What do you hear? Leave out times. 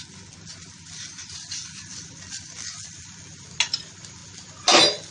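Buckwheat-flour chilla sizzling faintly in oil in a nonstick frying pan, with light scraping and clicks from a steel spoon.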